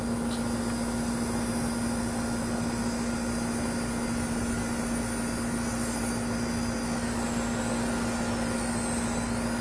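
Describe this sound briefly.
Blade Nano CP X micro RC helicopter in flight: a steady motor whine.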